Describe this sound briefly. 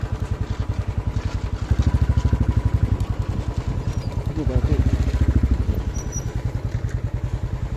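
Royal Enfield motorcycle's single-cylinder engine running at low road speed with a steady rapid beat.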